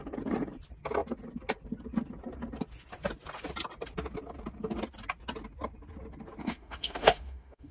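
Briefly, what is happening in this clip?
Sped-up sound of the inverter's cover screws being worked loose by hand: a fast, irregular patter of small clicks and scrapes.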